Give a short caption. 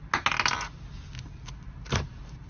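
Soft butter slime being squeezed, folded and stretched by hand.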